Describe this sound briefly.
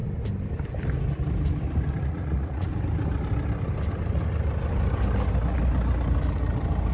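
Tata Safari's 2.0-litre Kryotec diesel engine running as the SUV drives slowly over a rough dirt track, growing louder as it comes close and passes, with tyres crunching and small stones clicking under them.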